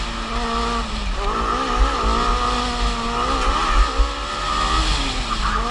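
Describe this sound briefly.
Onboard sound of a Formula Student race car's engine at speed, its note climbing and falling again and again as it accelerates and lifts through a string of corners.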